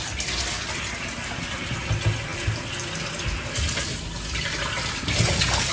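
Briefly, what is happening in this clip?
Kitchen tap water running onto a plate in a stainless steel sink as raw mutton pieces are rinsed by hand.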